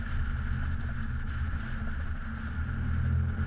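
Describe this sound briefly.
Mercedes-Benz 280SL's straight-six engine running as the car drives, with steady road and rushing-air noise.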